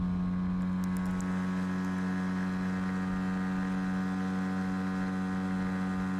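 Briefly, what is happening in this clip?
Boat motor running at a steady speed, one even engine note with no change in pitch.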